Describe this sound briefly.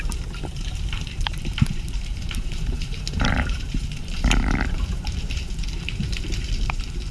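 Underwater sound through a camera housing: a constant crackle of fine clicks over a low rumble.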